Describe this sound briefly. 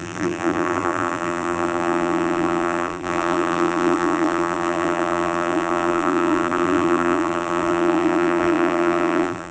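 Handheld immersion blender running in a mug, whirring steadily as it blends butter and peanut butter into hot coffee.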